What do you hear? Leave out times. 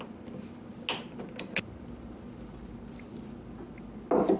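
A cloth rag rubbed in quick back-and-forth strokes over the wooden mid handle of a vintage brace drill, working in a coat of boiled linseed oil.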